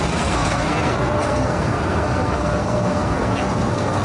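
Steady low rumble with a light hiss of outdoor background noise, with no distinct events.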